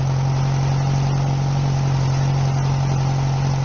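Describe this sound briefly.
Rebuilt 1641 cc VW Type 1 air-cooled flat-four running steadily on a test stand on its first run, held at a fast idle by a partly closed choke while cold.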